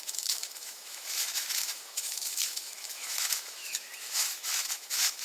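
Close rustling and handling noises of hands working in dry leaf litter at the base of a birch tree, with two sharp clicks, one about half a second in and one about two and a half seconds in.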